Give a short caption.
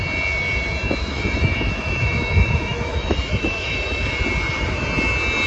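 Antonov An-225's six Progress D-18T turbofan engines running as the aircraft taxis, a steady jet whine with several high tones that drift slowly lower, over a continuous low rumble.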